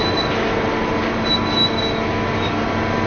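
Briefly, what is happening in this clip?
Steady mechanical hum and drone of an automatic forging press line's machinery, with a couple of brief high squeaks.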